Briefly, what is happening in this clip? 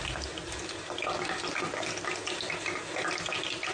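A bhatura deep-frying in hot oil in a pan: a continuous crackling sizzle.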